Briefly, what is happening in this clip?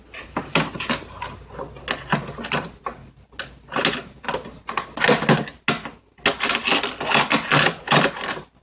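Plastic toy cookware and utensils clicking and clattering: a toy frying pan, plastic spatula and plastic play food being knocked and scraped on a plastic toy kitchen, in irregular clusters of light clicks with short pauses between.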